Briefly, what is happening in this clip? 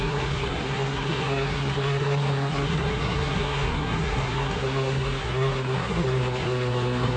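50cc four-stroke single-cylinder engine of a Chinese Honda Monkey replica mini bike running steadily while riding, with wind rushing past.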